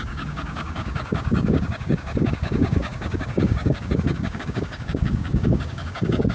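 Staffordshire bull terrier panting with a tennis ball held in its mouth: quick, evenly spaced breaths, about three to four a second, starting about a second in.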